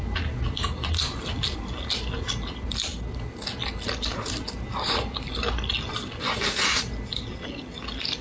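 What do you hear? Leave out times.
Close-miked eating of braised pork and rice: wet chewing with crunches and lip smacks in quick succession. Several longer slurps come as food is sucked in from the bowl's rim.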